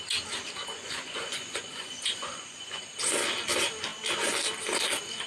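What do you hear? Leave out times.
Eating by hand from a banana leaf: fingers picking at the food and chewing, heard as a scatter of small clicks and smacks.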